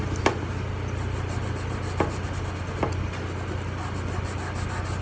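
Colored pencil scratching faintly on paper in short repeated strokes, with a few light ticks.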